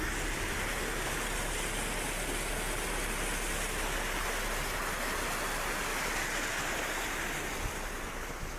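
Shallow stream rushing over stones: a steady wash of running water that eases a little near the end.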